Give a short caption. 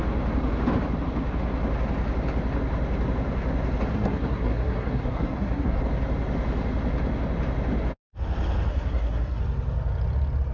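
Farmall B tractor's engine running steadily with a low, even pulse, mixed with farm machinery noise.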